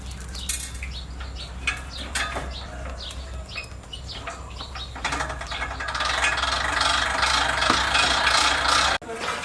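Water sloshing and splashing as a wooden stick stirs freshly pressed noodles in a wide pan of hot water, with scattered light clicks and knocks. The splashing grows louder and denser about halfway through, and one sharp knock comes near the end.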